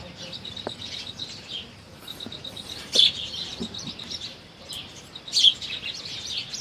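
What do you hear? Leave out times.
Small birds chirping.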